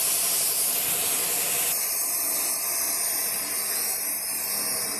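Gravity-feed paint spray gun hissing steadily with compressed air as it sprays paint onto a car bumper.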